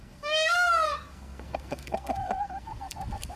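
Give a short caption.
Chickens squawking.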